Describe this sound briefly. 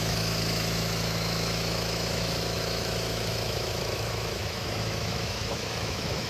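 A 2000 Deines 1800KT zero-turn mower's engine idling steadily.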